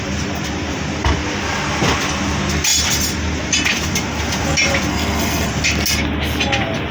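Scattered sharp clinks and knocks, about eight spread over several seconds, of a metal rod working naan inside a clay tandoor. A steady low hum runs underneath.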